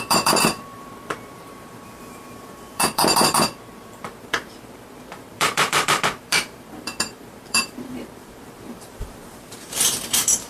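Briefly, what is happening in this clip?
A spoon clinking against a bowl in four bursts of rapid strokes, as tuna salad with mustard is stirred.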